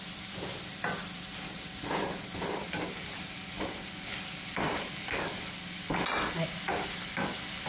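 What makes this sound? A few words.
frying pan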